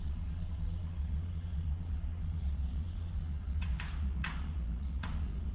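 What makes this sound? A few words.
spatula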